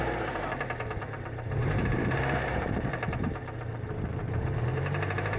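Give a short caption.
Subaru Sambar kei truck's rear-mounted engine idling and given gas several times, its revs rising and falling.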